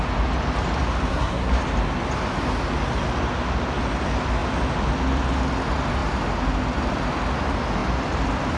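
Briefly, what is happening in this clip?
Distant city road traffic: a steady, unbroken wash of noise with a deep low rumble, heard from high above the streets.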